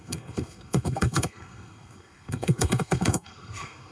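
Typing on a computer keyboard: short runs of keystrokes, the longest and loudest run coming in the last second and a half.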